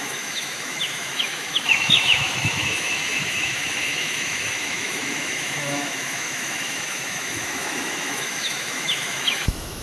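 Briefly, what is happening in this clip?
Forest ambience of insects and birds: a steady high insect drone with occasional calls.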